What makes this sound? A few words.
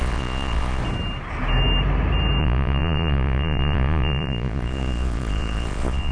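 reversing alarm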